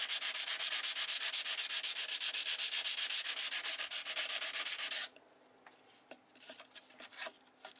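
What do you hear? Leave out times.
Sandpaper on a hand sanding block scrubbed rapidly back and forth along a rusty steel bow saw blade lubricated with WD-40, taking the rust down to bare metal. It comes in long runs of quick, even strokes with a few short pauses between them.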